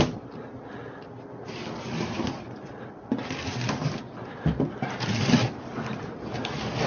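An open scissors blade slitting packing tape along the seam of a cardboard box, in about four scratchy cutting strokes, the last the loudest.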